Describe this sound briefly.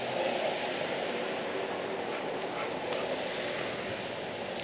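Steady outdoor background noise.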